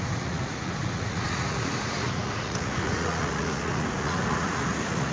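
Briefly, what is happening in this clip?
Steady street traffic noise.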